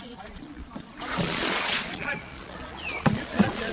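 Canoe paddling: a brief rush of water from a paddle stroke about a second in, then two sharp knocks of a paddle against the canoe near the end, with faint voices.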